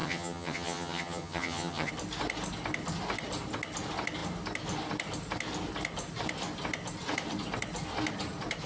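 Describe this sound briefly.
Mechanical spring coiling machine running, its forming tooling clattering in a fast, even rhythm as it feeds and forms wire.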